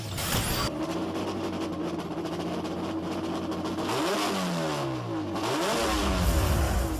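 A car engine that opens with a short whoosh, then holds a steady note. About halfway through it is revved up and down several times, and a deep rumble builds near the end before it fades out.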